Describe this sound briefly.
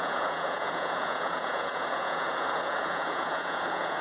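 Sikorsky S-92 helicopter running on the deck with its rotors turning: a steady mix of turbine engine whine and rotor noise.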